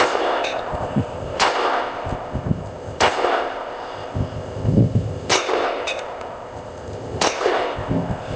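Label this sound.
pistol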